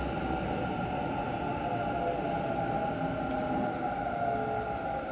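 Hanshin 1000 series electric train running slowly alongside a station platform, heard from inside the car: its inverter and traction motors give a whine of several steady tones over a low rumble of wheels on rail, easing slightly as the train brakes to stop.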